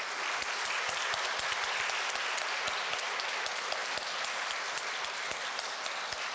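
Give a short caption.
Audience applauding.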